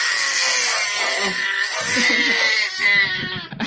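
A baby screaming in anger: one long, loud, high-pitched scream lasting about three seconds, followed by a shorter one that breaks off just before the end.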